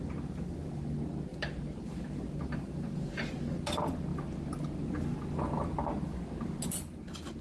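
Scattered clinks and taps of a metal fork against a small ceramic dish, a few sharp ones, loudest about three and a half seconds in and again about six and a half seconds in.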